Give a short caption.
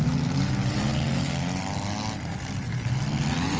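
Demolition derby cars' engines revving hard, several at once, their pitch rising and falling as the cars push and ram one another.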